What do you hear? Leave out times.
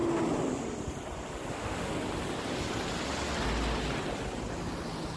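Scania R420 tractor unit driving across the yard toward and past the listener, its diesel engine running.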